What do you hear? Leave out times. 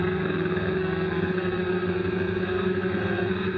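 DJI quadcopter's electric motors and propellers running steadily in flight, heard from on board: a loud, even hum with a few steady tones that drift slightly in pitch.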